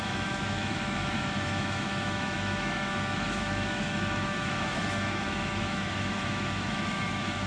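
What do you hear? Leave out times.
Steady mechanical drone of commercial kitchen machinery, such as the extraction hood fans and refrigeration units: a constant low rumble with several steady humming tones over it.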